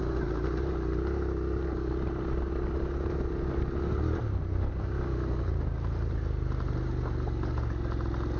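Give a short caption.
Honda NC700's parallel-twin engine running at low revs, its pitch rising and falling with the throttle as the bike rides over loose rocky gravel, which clatters under the tyres.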